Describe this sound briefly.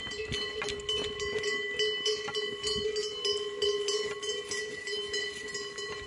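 Cowbells on a small herd of walking cows clanking continuously, with the clop of hooves and footsteps on asphalt.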